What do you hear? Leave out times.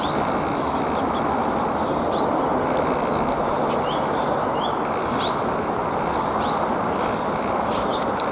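Small songbirds chirping off and on in short, high chirps over a steady low outdoor hiss.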